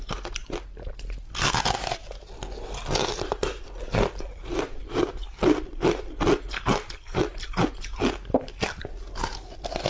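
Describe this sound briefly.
Close-miked crunching of ice frozen with passion fruit, bitten and chewed. A dense run of crisp cracks continues throughout, with a few sharper bites standing out.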